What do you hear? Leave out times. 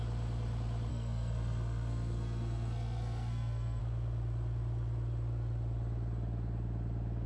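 Fishing trawler's engine running loudly and steadily with a deep, unchanging hum, heard close from inside the hull.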